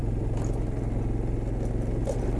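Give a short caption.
Royal Enfield Himalayan's single-cylinder engine running steadily as the bike rides a rough gravel track, with scattered clicks and rattles from the bike jolting over the stones.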